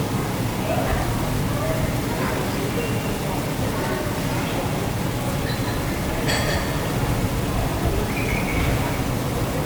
Ascolto il tuo cuore, città, I listen to your heart, city. Several chapters **SCROLL DOWN FOR ALL RECORDINGS** - Friday afternoon with barkling dog in the time of COVID19 Soundscape
"Friday afternoon with barkling dog in the time of COVID19" Soundscape
Chapter LV of Ascolto il tuo cuore, città. I listen to your heart, city
Friday April 24th 2020. Fixed position on an internal terrace at San Salvario district Turin, forty five days after emergency disposition due to the epidemic of COVID19.
Start at 5:03 p.m. end at 5:35 p.m. duration of recording 31’59”
Piemonte, Italia